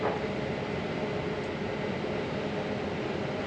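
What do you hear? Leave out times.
Steady running noise of a Case IH combine heard from inside its closed cab as it drives along a road, with a faint steady hum.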